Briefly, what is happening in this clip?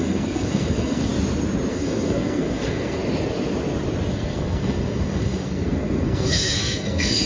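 Double-stack intermodal container train rolling past, its steel wheels giving a steady rumble on the rails.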